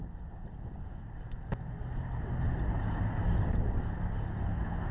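Loud, steady low rumble of a motor vehicle running, with a single sharp click about one and a half seconds in.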